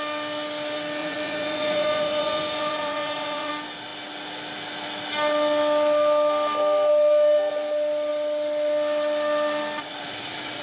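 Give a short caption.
CNC router spindle whining steadily while its bit carves curved grooves into a wooden panel, with a hiss of cutting wood. The whine breaks off briefly several times.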